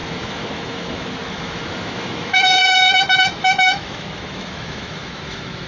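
A vehicle horn honks about halfway through: one long blast followed by a quick run of short toots. Under it runs the steady engine and road noise of a vehicle on the move, heard from inside the cabin.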